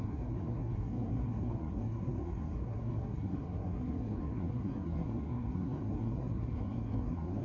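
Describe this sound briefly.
Steady in-cabin noise of a Boeing 737 MAX 9 on approach, heard from a window seat beside the wing: a deep, even rush of airflow and CFM LEAP-1B turbofan noise, with faint thin whining tones above it.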